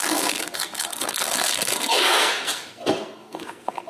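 Plastic trading card pack wrapper being torn open and crinkled by hand, a dense crackle with a louder rip about two seconds in.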